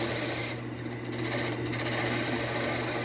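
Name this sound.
wood lathe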